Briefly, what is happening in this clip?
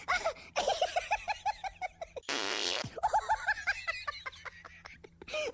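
Laughter in several bursts of quick, rapid-fire 'ha-ha' pulses.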